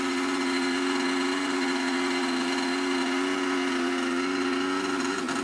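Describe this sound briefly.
Small fuel-burning engine of an R/C model Cessna 182 running steadily at high speed, a loud high-pitched drone whose pitch shifts slightly a few times.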